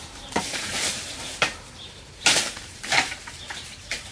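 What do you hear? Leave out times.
A large knife chopping into green bamboo.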